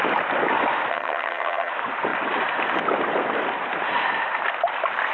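Steady wash of the sea on a rocky shore, with small clicks of scissors working into a fish and one short squeak about five seconds in.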